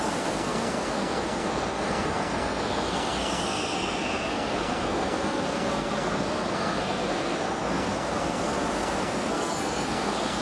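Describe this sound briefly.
Racing go-karts running laps on an indoor concrete track, a loud steady engine din inside a large hall.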